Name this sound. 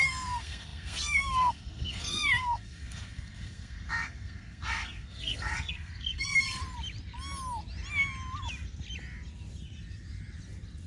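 cat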